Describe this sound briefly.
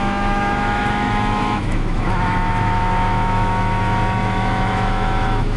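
Caterham Seven's 2.3-litre Ford Duratec four-cylinder pulling hard at full throttle, its note climbing slowly.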